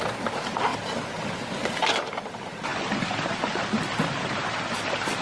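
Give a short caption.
Green bamboo poles knocking and clattering against each other and on stones as they are handled, with sharp hollow knocks scattered through, over the steady rush of a rocky forest stream.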